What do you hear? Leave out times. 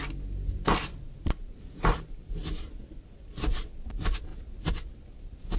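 A kitchen knife chopping a green sivri pepper on a plastic cutting board.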